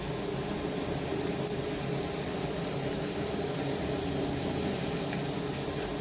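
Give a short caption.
Urad dal lentils frying in oil in a steel saucepan on a low flame: a steady, gentle sizzle.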